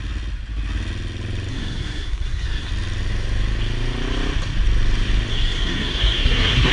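Motorcycle engine accelerating, its pitch rising, dipping at a gear change about four and a half seconds in, then rising again. Wind noise on the microphone grows louder as speed builds.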